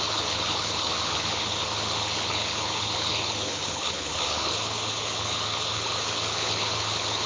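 Belarus 510 tractor's diesel engine running steadily at idle.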